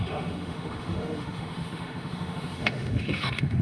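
A heap of nylon fishing nets burning in an open fire: a steady low rumble with crackle, with people talking faintly around it.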